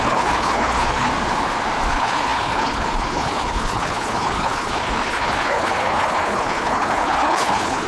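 Steady hiss of distant road traffic on wet streets, with two light knocks about three seconds in.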